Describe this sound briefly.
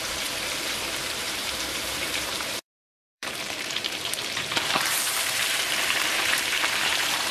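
Marinated chicken pieces shallow-frying in hot oil in a wok, a steady sizzle with fine crackling, fried to about three-quarters done.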